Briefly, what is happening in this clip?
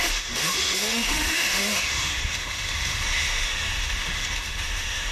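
KTM motocross bike engine revving up and falling off again and again as the rider opens and shuts the throttle around the track.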